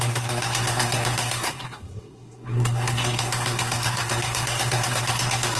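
Vintage Kenmore electric sewing machine stitching at speed: a steady motor hum under a fast, even needle clatter. It stops for about a second a little after one and a half seconds in, then starts again and runs on.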